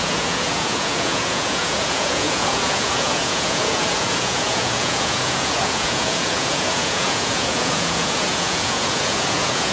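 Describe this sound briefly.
Steady rushing of falling water, an even hiss that stays the same throughout.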